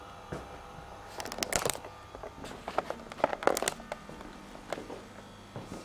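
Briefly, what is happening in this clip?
Handling noise from a video camera being picked up and moved.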